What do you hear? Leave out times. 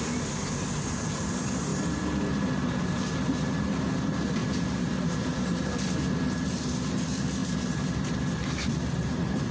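Cabin noise inside a Volgabus 5270G2 city bus under way: the steady running of its Yuchai CNG engine and driveline together with road noise, with a thin steady whine above the rumble.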